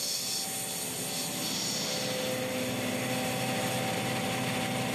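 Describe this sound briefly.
Walinga 7816D Ultra-Vac grain vacuum running under load while conveying corn: its diesel engine and Walinga 816 positive displacement pump make a loud, steady drone with high whining tones above it.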